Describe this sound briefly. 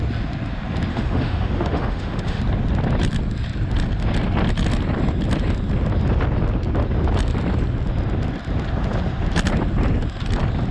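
Wind buffeting the microphone of a camera mounted on a road bike ridden at about 22 to 24 mph: a steady, loud, deep rumble with scattered sharp clicks and knocks.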